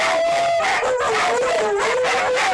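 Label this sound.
dog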